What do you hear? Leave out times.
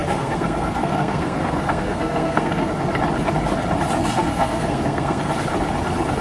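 Small home-built gamma-type Stirling engine running well, its flywheel, crank and pistons making a steady mechanical running sound that grows gradually a little louder.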